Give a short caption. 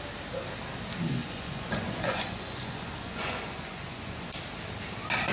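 Red PVC insulating tape being pulled off its roll and wrapped around wire joints.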